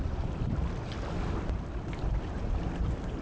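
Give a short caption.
Sumida River water lapping and splashing in irregular bursts, with wind rumbling on the microphone.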